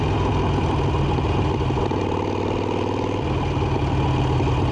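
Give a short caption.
Harley-Davidson Iron 883 Sportster's air-cooled 883 cc V-twin, fitted with an aftermarket Guerrilla exhaust, running under way.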